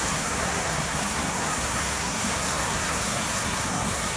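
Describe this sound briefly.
Heavy diesel machinery running steadily: a Morbark 3200 horizontal track grinder at work.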